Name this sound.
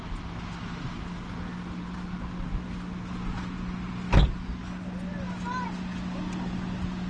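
drink cup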